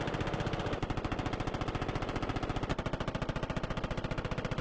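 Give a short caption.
Guns firing in long strings of very rapid shots at an automatic rate, from handguns and an AR-style rifle.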